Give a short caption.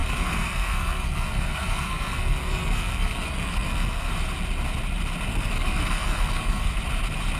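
Vehicle driving at speed on beach sand: steady wind rush and buffeting over engine and tyre noise, with no sudden events.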